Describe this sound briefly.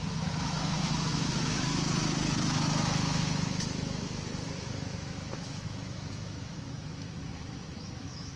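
A motor vehicle passing by.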